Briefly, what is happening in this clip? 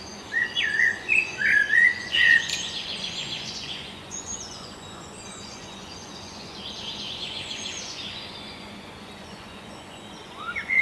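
Male Eurasian blackbird singing.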